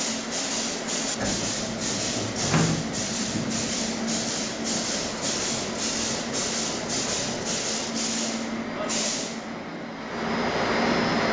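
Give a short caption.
Food-factory production machinery working.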